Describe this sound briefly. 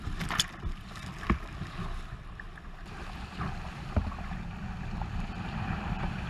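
Whitewater rapids rushing around a kayak's bow-mounted camera, a steady deep rumble of water and wind on the microphone.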